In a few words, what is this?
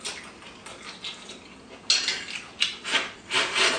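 cutlery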